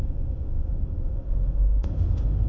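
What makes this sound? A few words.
camper van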